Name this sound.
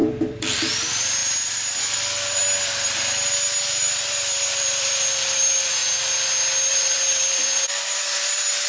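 angle grinder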